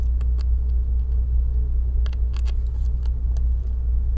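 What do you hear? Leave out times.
Small screwdriver clicking and scraping against a screw and metal bracket while a laptop M.2 SSD is fastened back into its slot: a dozen or so sharp, scattered ticks. A steady low hum runs underneath.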